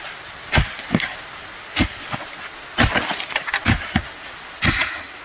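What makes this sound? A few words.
hoe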